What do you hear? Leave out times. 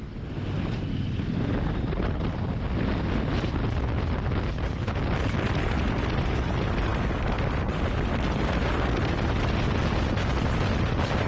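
Heavy wind rush buffeting the microphone on a KTM motorcycle cruising at about 60–70 km/h, with the engine running underneath.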